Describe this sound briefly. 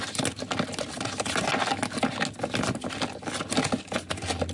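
Plastic binder pages and photocard sleeves being handled and turned: soft crinkling rustles and small clicks throughout, with a few sharper taps.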